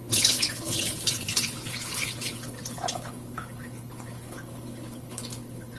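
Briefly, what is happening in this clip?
Liquid from a can of beans being poured off into a stainless steel sink.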